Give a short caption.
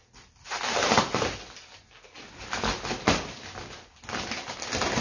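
Clear plastic stretch wrap crinkling and rustling in uneven bursts as it is unwound and pulled off a bicycle.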